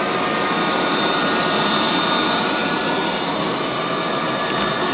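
Liectroux B6009 robot vacuum cleaner running on carpet: the steady whir of its suction motor, with faint steady high tones in it.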